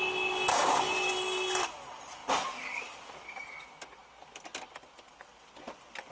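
Road collision: a car horn sounds steadily for about two seconds while a loud bang hits about half a second in, followed by a thud and then a quieter stretch of scattered small clicks and knocks.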